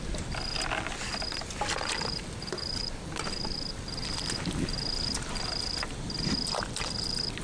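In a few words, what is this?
insect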